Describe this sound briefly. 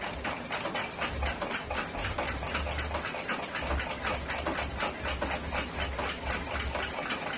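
Rapid, even ticking of a running Ansonia clock movement, freshly cleaned and oiled.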